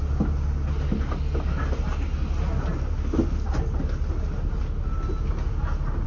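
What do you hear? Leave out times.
Steady low drone of a city bus's engine and running gear, heard from inside the passenger cabin, with a few light knocks and rattles.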